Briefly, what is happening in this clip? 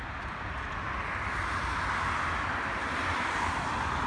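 Road traffic: a car passing on the road.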